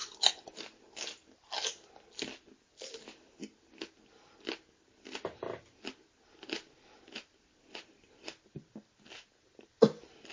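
A person biting into a raw red chili pepper and chewing it: crisp crunching bites at first, then steady chewing about twice a second, with one sharp knock near the end.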